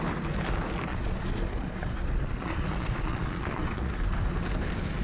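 Footsteps crunching on a gravel path, over a steady rustling outdoor background.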